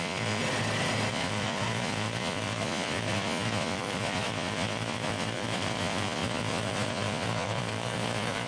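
John Deere pro stock pulling tractor's turbocharged diesel engine running loud and steady, stepping up in pitch about seven and a half seconds in.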